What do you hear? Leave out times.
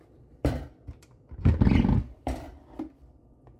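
Parts of an electric pressure cooker and air fryer being handled on a countertop.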